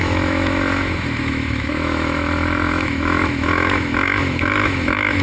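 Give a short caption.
ATV engine running as the quad rides along a wet dirt trail, with clattering from the machine over the rough ground.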